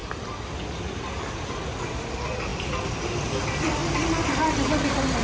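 Water splashing steadily in a tiered fountain, growing slowly louder as it comes closer.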